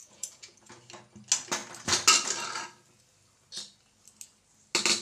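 Pressure cooker lid being worked off the pot: metal clinks and scrapes against the rim, a denser scraping clatter about two seconds in, and a loud metal clank near the end.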